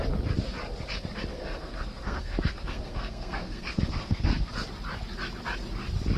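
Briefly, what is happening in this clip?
Several dogs playing together, making dog noises over a dense patter of short clicks and ticks.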